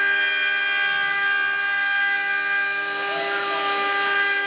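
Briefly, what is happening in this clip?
Multi-spindle 4-axis CNC router carving wooden furniture legs on rotary axes: the spindles whine at a steady high pitch over the hiss of the bits cutting wood.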